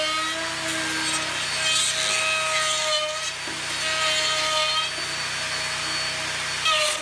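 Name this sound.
router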